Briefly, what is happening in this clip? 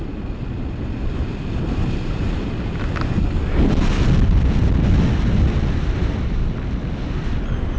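Wind rushing over the camera microphone in paraglider flight.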